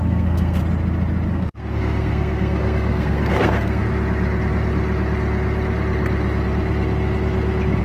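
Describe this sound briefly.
A narrowboat's diesel engine running steadily under way, a low, even drone.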